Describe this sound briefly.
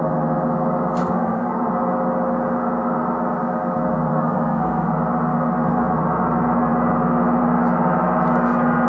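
Paiste 38-inch Sun gong, the deepest-pitched of Paiste's Planet gongs, played continuously with a large Meinl gong mallet. It gives a sustained, dense wash of many overlapping tones.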